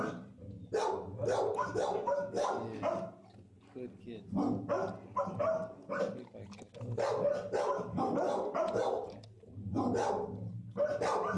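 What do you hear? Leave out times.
Dogs barking over and over in shelter kennels, an almost unbroken din with only brief gaps.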